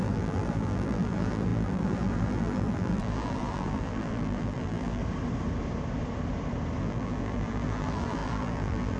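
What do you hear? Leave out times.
Steady road noise heard from inside a car travelling at highway speed: tyre and wind noise over a low engine hum.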